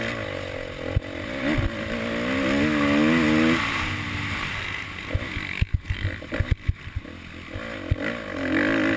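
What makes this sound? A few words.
dirt bike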